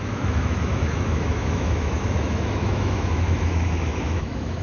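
Road traffic on a city street: a steady low rumble with tyre and engine noise from passing vehicles, easing off a little about four and a half seconds in.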